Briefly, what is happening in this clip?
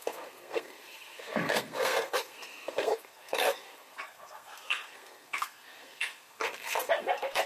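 Metal pots and utensils clattering in a kitchen: irregular knocks and scrapes.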